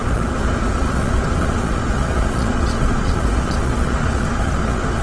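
Steady background hiss with a low electrical hum. A few faint ticks fall about two and a half to three and a half seconds in.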